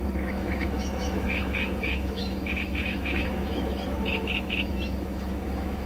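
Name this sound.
nightingale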